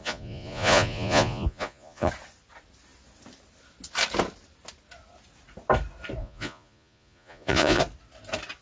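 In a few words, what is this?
shovel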